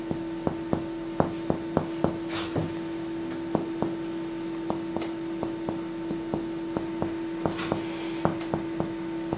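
Finger-on-finger percussion over the upper chest and breastbone: a run of short dull taps, about three a second with irregular gaps, checking for dullness from a goitre extending behind the sternum. A steady hum runs underneath and cuts off at the end.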